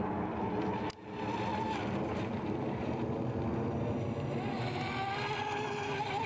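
Vortex 24 RC speedboat running at speed across the water: a motor whine that wavers up and down over a loud rushing hiss, the whine growing stronger as the boat comes closer near the end. The sound cuts out briefly about a second in.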